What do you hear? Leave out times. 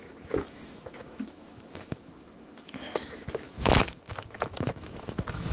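Rustling and small clicks of a handbag and its packaging being handled.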